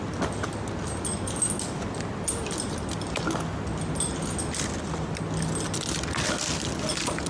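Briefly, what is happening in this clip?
Scattered light snaps, clicks and rustles of dry twigs and branches.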